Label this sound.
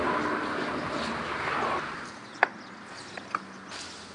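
frying food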